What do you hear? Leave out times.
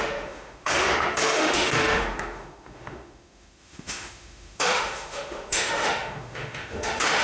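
Metal bracket and fasteners clanking and rattling against a steel wheelbarrow tray as they are fitted, with the tray ringing. The clatter comes in three spells.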